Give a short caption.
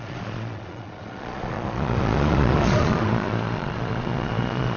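Film soundtrack of police cars and a large truck driving.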